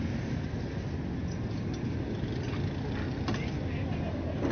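Steady low background rumble of a tyre workshop, with a few faint clicks and a sharper metallic click near the end.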